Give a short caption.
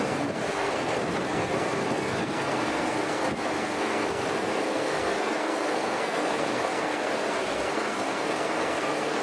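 Steady mechanical clatter and rumble of roller coaster machinery.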